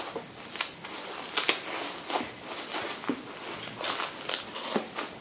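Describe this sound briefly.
Disposable diaper rustling and crinkling as it is handled and fastened, with irregular small clicks and soft rustles.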